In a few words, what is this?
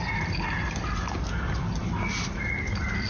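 puppy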